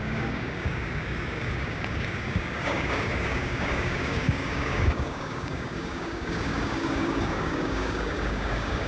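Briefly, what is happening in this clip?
Heavy typhoon rain and strong wind: a steady hiss, with traffic passing on the wet road.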